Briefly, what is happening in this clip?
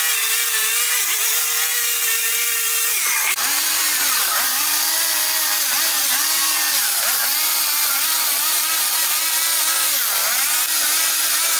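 Two-stroke Stihl chainsaw running at high revs while carving into a wooden post, its engine pitch dipping again and again as the chain bites into the wood and rising as it clears.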